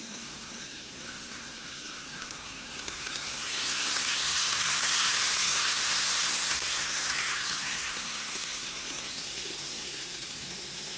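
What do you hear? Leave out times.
N-gauge model of a Seibu 4000 series train running on curved model track: a steady hissing running noise of its small wheels on the rails.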